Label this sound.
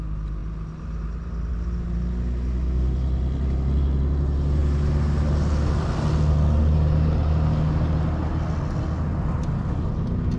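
auto-rickshaw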